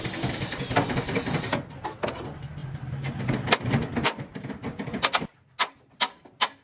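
Irregular sharp knocks and taps over a steady workshop noise. About five seconds in, the background noise drops away and separate sharp knocks follow, about two or three a second.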